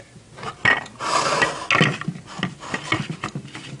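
Close handling noise: a short scraping rub about a second in and several sharp clicks and knocks, as fingers handle the camera and the Lego pieces near the microphone.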